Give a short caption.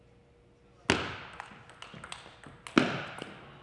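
Table tennis rally: the celluloid ball clicking off paddles and the table.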